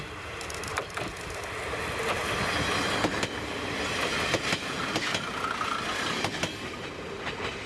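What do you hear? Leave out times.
JNR-era KiHa 28 and KiHa 52 diesel railcars passing at close range, engines running and wheels clacking sharply over rail joints.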